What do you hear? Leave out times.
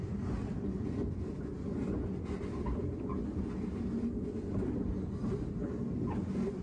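Steam-hauled passenger train rolling along the track, heard from aboard a coach: a steady rumble with scattered clicks of the wheels.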